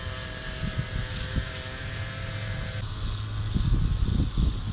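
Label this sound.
motor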